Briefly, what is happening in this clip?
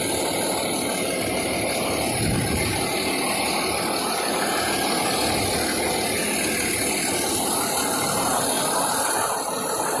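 Fire engine's diesel engine idling, a steady mechanical drone.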